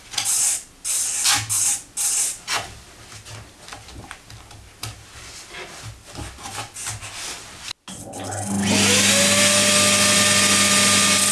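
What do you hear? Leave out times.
A few light knocks and clicks as the sanding table is fitted.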